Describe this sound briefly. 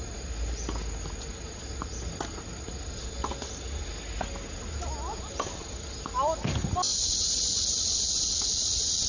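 Tennis balls hit by rackets and bouncing on a hard court.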